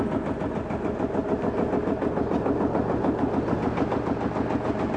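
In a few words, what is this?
tractor engine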